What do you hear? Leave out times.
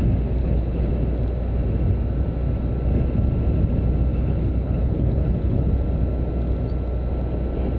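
A car driving steadily along a paved road: a low, even rumble of road, engine and wind noise with no changes.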